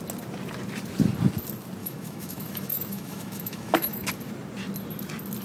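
Small metal leash and harness hardware on a Yorkie puppy jingling and clinking lightly in short scattered bursts as the puppy moves on its leash, with a couple of soft thumps about a second in.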